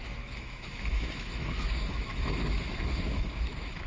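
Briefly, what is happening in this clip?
Wind buffeting and water rushing and splashing against a GoPro on an inner tube towed fast behind a boat.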